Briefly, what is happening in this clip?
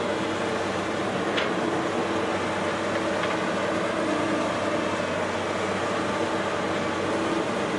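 A JCB crawler excavator's diesel engine runs steadily under load while its bucket digs into the hillside soil.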